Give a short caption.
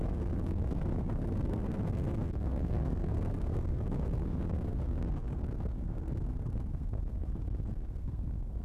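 Cabin noise of an Acura NSX at track speed.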